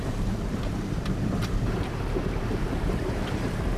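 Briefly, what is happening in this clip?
A four-wheel-drive's engine running steadily as the vehicle fords a river, with water rushing and sloshing against the body, heard from inside the cab. Occasional light ticks sound over it.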